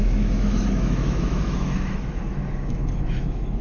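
Steady engine and road noise inside a moving car's cabin, its low engine note dropping a little about halfway through.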